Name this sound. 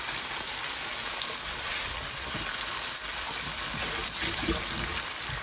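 frying food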